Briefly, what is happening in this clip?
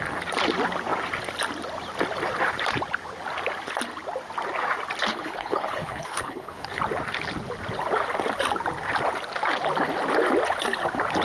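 Kayak paddle strokes on calm water: the water swishes and splashes in repeated swells as the blades dip and pull, with many small sharp ticks of dripping or splashing water.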